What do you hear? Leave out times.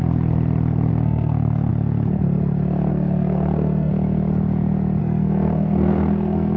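Yamaha XSR155's 155 cc single-cylinder engine running under load at road speed, its note easing slowly lower and higher with the throttle.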